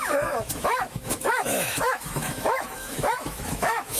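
A dog whining in a string of about seven cries, each rising then falling in pitch, roughly one every half second.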